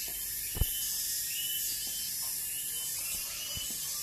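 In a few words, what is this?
chirping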